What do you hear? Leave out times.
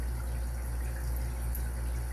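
Sparse faint clicks and ticks of a lock pick working the tapered pin tumblers of a Carbine padlock.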